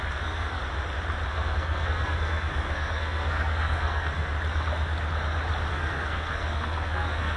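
River current rushing steadily, an even watery hiss over a constant low rumble.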